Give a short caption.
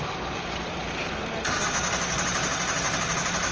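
Suzuki off-road 4x4's engine revving up and down in repeated sweeps as it crawls through a deep trench.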